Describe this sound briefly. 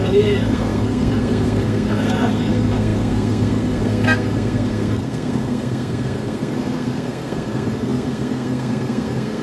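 Mercedes-Benz truck's diesel engine running steadily under way, heard from inside the cab of a loaded truck.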